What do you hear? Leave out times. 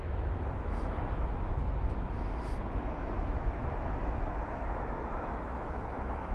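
Jet airliner engines on a close landing approach.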